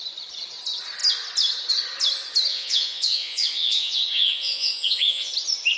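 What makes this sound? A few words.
bird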